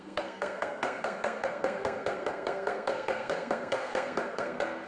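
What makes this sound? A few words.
tapping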